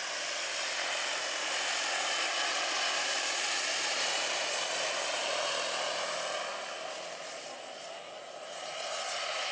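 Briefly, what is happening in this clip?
Turbine-powered large-scale radio-controlled Eurocopter EC120 helicopter in flight: a steady high turbine whine over rotor noise.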